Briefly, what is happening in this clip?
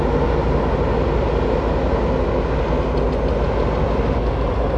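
Large freight ship passing close by.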